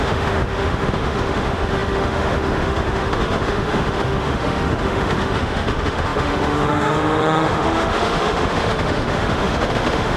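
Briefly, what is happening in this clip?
Sport motorcycle engine running at road speed under heavy wind rush. Its note holds steady.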